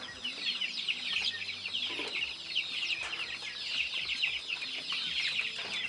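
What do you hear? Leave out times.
A large flock of young laying-hen pullets peeping constantly, a dense chorus of short, high, falling calls.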